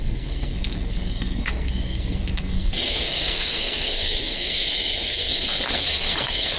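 Wood fire crackling in a fire-pit grill, with a low rumble and sharp pops. About two and a half seconds in, the sound changes abruptly to a steady high hiss of cooking on the grill, with occasional crackles.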